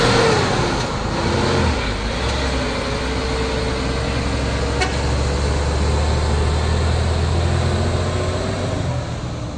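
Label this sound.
truck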